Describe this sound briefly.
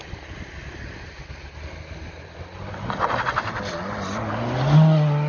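Two Ferrari sports cars accelerating hard past one after the other. Each engine climbs steeply in pitch to a loud peak.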